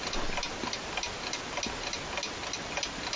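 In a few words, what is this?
alarm clock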